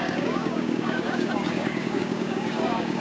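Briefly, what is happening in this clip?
A small motor on a parade cart runs steadily at idle throughout. Over it come lively voices and shouts from the revellers and the crowd close by.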